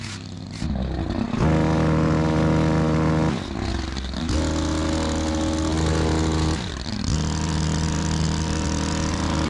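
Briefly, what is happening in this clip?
Stihl KM131 petrol combi-engine driving a long-reach hedge trimmer attachment, running at high throttle with a steady note while the blades cut the hedge.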